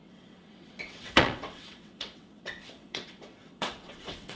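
Kitchen cabinet being rummaged through: about half a dozen separate knocks and clatters of doors and kitchenware, the loudest about one and a half seconds in.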